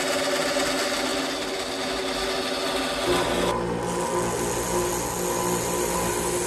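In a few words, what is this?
bandsaw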